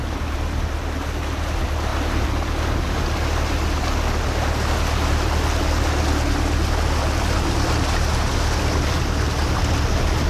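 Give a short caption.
Small tug-style workboat's engine running steadily under way, a low even drone, with water rushing past the hull and wind blowing across.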